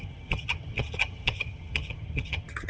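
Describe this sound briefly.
Chef's knife cutting through raw pork shank and knocking on a wooden cutting board.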